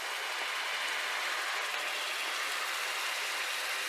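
Stock poured into a hot stainless-steel sauté pan of fried onions and tomato paste, sizzling and bubbling steadily as it deglazes the pan. A single sharp knock comes about four seconds in.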